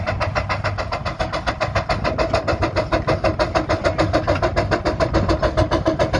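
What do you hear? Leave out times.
Half-scale Case steam traction engine working under load pulling a plow, its exhaust chuffing from the smokestack in a quick, even beat.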